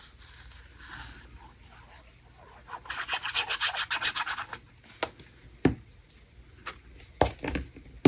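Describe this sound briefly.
Paper being handled and rubbed while a small torn scrap is glued onto a journal page.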